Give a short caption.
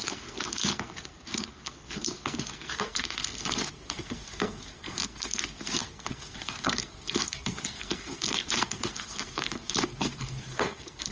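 Blue slime being squished, pressed and kneaded by hands in a plastic tub, giving rapid, irregular sticky clicks and crackles.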